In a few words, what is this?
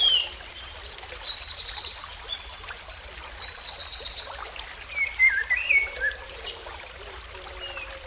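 nature ambience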